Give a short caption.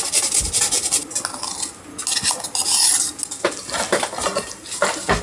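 Dishes and cutlery clinking and scraping as food is handled: many sharp knocks of utensils on bowls and plates.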